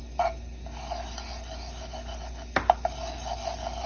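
Metal spoon stirring and scraping turmeric powder around in hot oil in a nonstick pan, with a couple of sharp clinks of the spoon against the pan about two and a half seconds in.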